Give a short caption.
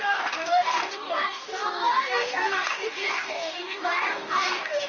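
A group of children laughing, shouting and chattering excitedly all at once while they play, with a few sharp hand claps among the voices.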